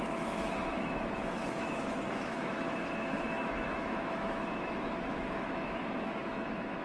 Toulouse, Sept Deniers
Sunday morning with a motor and people talking
Toulouse, France